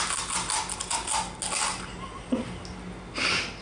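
Crisp crunching as a raw carrot stick is bitten and chewed: a quick, irregular run of crunches for about two seconds. Then a soft knock and a short hiss near the end.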